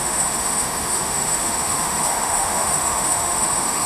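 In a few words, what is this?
honey bees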